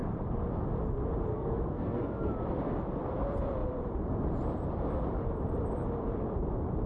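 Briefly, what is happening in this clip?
Steady, heavy wind noise on the camera microphone from the airflow of a tandem paraglider in flight, with a faint, wavering whistle running through it.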